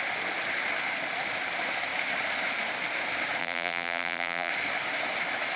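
Water gushing steadily from a deep tube well's outlet pipe, pouring onto a standing cylinder and splashing into a shallow pool.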